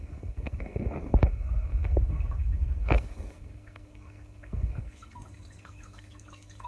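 Aquarium water dripping and trickling, with a low rumble and two sharp knocks in the first half, about two seconds apart, the loudest part.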